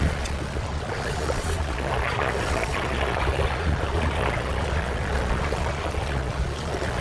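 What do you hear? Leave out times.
Steady outdoor background noise with a constant low rumble and a few faint clicks.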